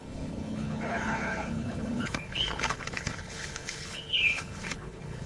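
A drawn-out, bleat-like animal call in the first two seconds, followed by two short high chirps from a small bird and a few light clicks.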